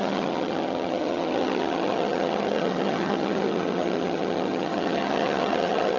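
Engine of a small skydiving jump plane droning steadily, heard from inside the cabin: an even hum whose pitch does not change.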